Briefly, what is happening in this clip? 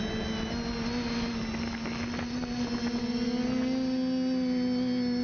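The TBS Discovery Pro quadcopter's four TBS 1000KV brushless motors and propellers whine steadily in flight, heard from the onboard camera.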